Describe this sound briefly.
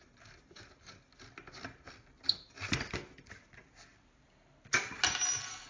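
A screwdriver working a small screw out of an antique globe's metal meridian ring: a steady run of light metallic clicks and scrapes.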